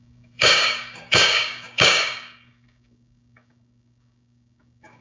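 Center punch marking hole centres on a metal grille trim strip: three sharp metallic cracks about two-thirds of a second apart, each with a short ring from the strip.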